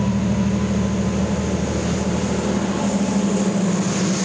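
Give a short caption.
MÁV M41 diesel-hydraulic locomotive's Pielstick V12 diesel engine working hard as the train accelerates.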